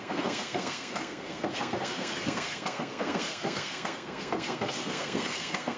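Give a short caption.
A freight train of GB Railfreight covered hopper wagons rolling steadily past, its wheels making a continuous dense clatter of clicks over the rail joints.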